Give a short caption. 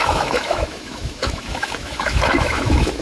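Rhino moving in a mud wallow: wet mud and water sloshing in irregular bursts.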